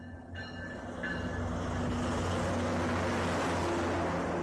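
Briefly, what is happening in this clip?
Metro-North BL20GH diesel locomotive arriving at a station.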